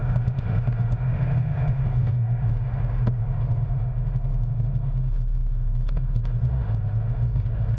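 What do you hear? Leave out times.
Arctic Cat Wildcat Sport side-by-side's engine running as it drives along a trail, heard from on board, its revs rising and falling as the driver works the throttle.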